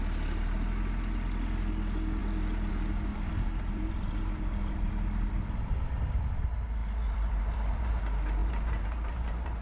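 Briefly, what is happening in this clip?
Caterpillar D6D SA VHP crawler tractor's six-cylinder turbo diesel running loud and steady while it works an 8-furrow mounted plough, its steel tracks clattering. The engine note shifts a few times.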